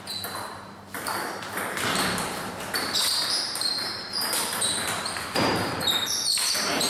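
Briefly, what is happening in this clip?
Table tennis rally: the ball clicking sharply off the bats and bouncing on the table, each hit with a short high ping that rings in the hall.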